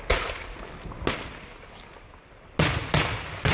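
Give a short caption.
Daytime aerial fireworks: a long series of sharp bangs as shells burst overhead, each trailing off in an echo.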